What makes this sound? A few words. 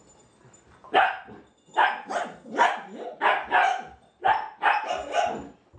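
dog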